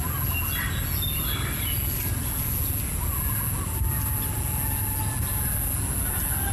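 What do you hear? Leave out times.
Scattered short animal calls over a steady low outdoor rumble, with a few sharp clicks.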